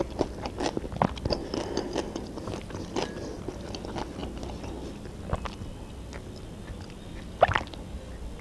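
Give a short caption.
Close-mic biting and chewing of a chicken shawarma wrapped in lavash.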